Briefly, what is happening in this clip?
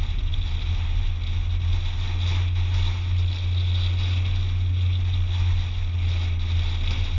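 Car driving along a street: steady low engine and road rumble with an even hiss higher up, heard from a camera on the car itself.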